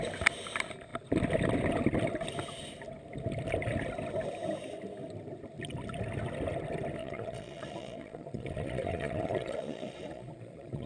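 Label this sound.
scuba bubbles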